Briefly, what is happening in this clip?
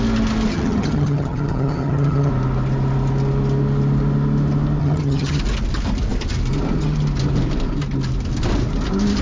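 Volvo 240 rally car's engine heard from inside the cabin.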